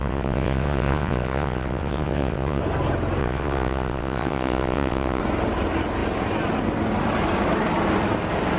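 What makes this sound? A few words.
aircraft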